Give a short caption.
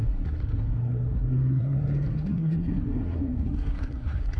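Subaru BRZ's flat-four boxer engine, heard from inside the cabin, revving up and down again and again as the car accelerates, lifts and turns on a dirt course. Sharp ticks and rattles of loose gravel against the car come through at times.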